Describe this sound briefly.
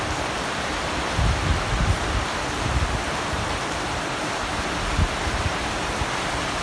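Heavy monsoon rain pouring steadily onto a tiled courtyard and garden plants, an even hiss, with a few brief low rumbles mixed in.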